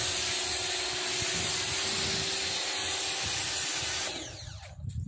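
Bosch EasyAquatak 120 pressure washer running, its foam lance spraying shampoo with a loud steady hiss over a motor hum. About four seconds in the trigger is let go and the motor stops, its whine falling away.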